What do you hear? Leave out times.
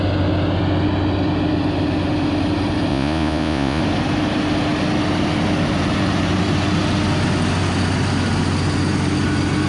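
Farm tractor engine running steadily under load while pulling soil tillage implements, a continuous hum with steady low tones.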